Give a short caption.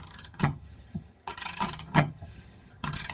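Ratcheting spanner clicking in repeated short bursts with pauses, as it winds a nut along a threaded draw bar that presses a new bearing into a motorcycle swingarm pivot; occasional metal-on-metal clinks between.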